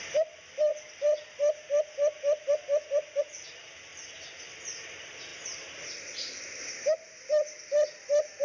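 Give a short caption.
White-eared brown dove (alimukon) calling.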